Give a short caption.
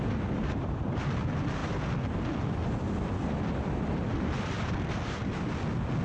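Wind buffeting a helmet-mounted action camera's microphone as a skier descends at about 60 to 75 km/h, with the skis hissing on the snow.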